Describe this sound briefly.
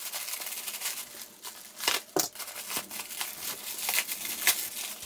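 Plastic packaging crinkling and crackling as a parcel is unwrapped by hand: a plastic mailer bag and bubble wrap rustle, with irregular sharp snaps and tearing of packing tape.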